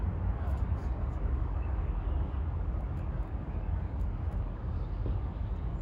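Steady low rumble of outdoor background noise, with a few faint, light clicks scattered through it.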